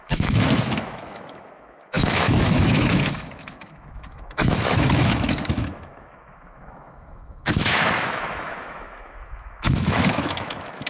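Five 5.56 NATO rifle shots with IMI 62-grain M855 steel-core penetrator ammunition striking a concrete cinder block from 50 yards. Each is a sharp crack followed by a long rolling echo, spaced about two to three seconds apart.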